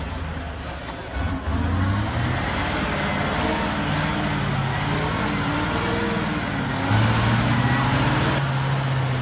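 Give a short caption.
Military truck engines working hard off-road, in a run of separate clips.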